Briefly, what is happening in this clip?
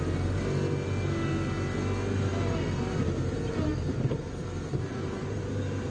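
ASV tracked skid steer heard from inside its cab: the engine runs steadily as the machine drives and lifts its bucket.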